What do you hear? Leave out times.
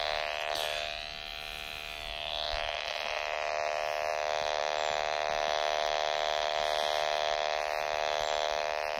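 AM radio tuned near 900 kHz, its speaker picking up the robotic lawn mower's boundary-wire signal as a steady electrical buzz.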